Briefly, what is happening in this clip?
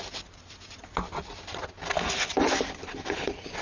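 Small handling noises of a plastic camera battery pack being probed with multimeter test leads: tips scraping and clicking on its contacts and the pack rubbing and knocking on a desk.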